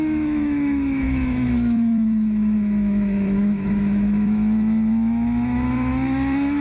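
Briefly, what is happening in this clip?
Onboard sound of a Kawasaki ZX-6R 636's inline-four engine at racing revs, held high.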